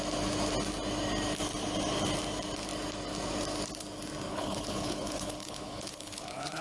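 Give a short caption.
Handheld kitchen blowtorch blowing its flame onto mentaiko-mayonnaise sauce, a steady hiss with fine crackling as the sauce sears.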